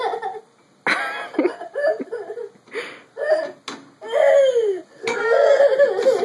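A toddler's high-pitched voice laughing and squealing in several short bursts with brief gaps, then a longer wavering squeal near the end.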